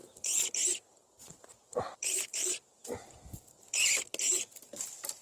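Hand pruning saw cutting through a Japanese apricot (maesil) branch, in short strokes that come in quick pairs about every second and a half. The cut is part of cutting the tree back to lower its height.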